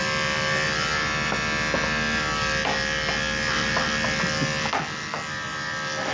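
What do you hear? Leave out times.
Corded electric dog grooming clippers running with a steady buzz as the blade cuts through the dog's coat, with scattered small clicks and knocks and a few shifts in the pitch and loudness of the buzz.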